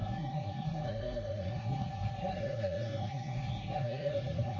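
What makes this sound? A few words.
level crossing alarm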